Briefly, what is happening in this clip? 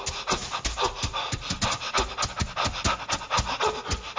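Rapid panting breaths with short sliding vocal gasps over a dense run of sharp clicks.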